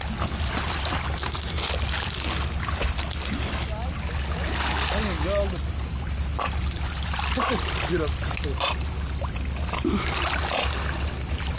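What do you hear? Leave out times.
Boxer dog swimming in shallow sea water, with short, faint splashes from its paddling scattered over a steady low hum.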